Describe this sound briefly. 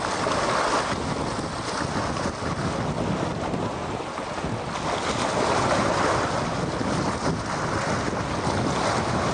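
Wind buffeting the microphone over choppy water, with water rushing and splashing in uneven surges.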